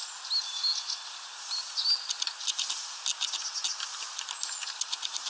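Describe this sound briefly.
Rain pattering on a bird feeder as a dense run of light taps, with small birds giving short high chirps scattered throughout.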